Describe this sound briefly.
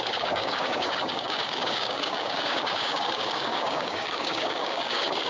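Wind rushing over the microphone with road noise from a moving open vehicle: a steady rushing noise with many small crackles from the wind gusting.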